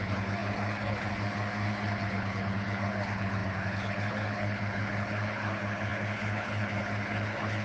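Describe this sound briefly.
Volvo Bv 202 tracked carrier's engine running steadily as the vehicle wades through deep mud and water, its pitch sagging and recovering slightly.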